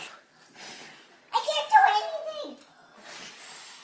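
Children blowing at birthday cake candles in repeated short breathy puffs, with a voice calling out loudly for about a second in the middle.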